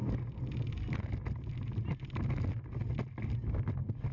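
Fountain powerboat's engines running at speed, with wind rushing over the microphone and the hull banging several times as it slams through a large wake.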